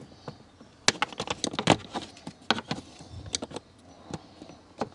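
Scattered sharp clicks and knocks of hands working parts and fittings loose under a car's dashboard.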